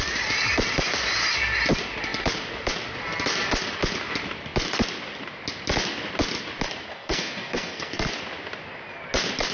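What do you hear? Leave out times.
Aerial fireworks going off in quick succession.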